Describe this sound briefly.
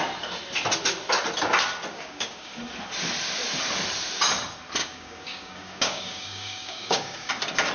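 Automated rotary-table assembly and leak-test machine running: repeated sharp mechanical clacks and knocks over a steady hiss of air.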